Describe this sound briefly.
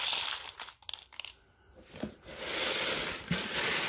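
Small memory BGA chips clattering into a plastic bowl, in several spells of rattling with short pauses between.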